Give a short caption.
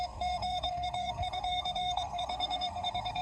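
Morse code (CW) from an Elecraft KX2 transceiver.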